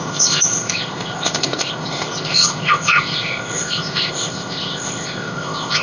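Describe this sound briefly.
Many birds chirping densely and continuously, with a faint steady low hum underneath.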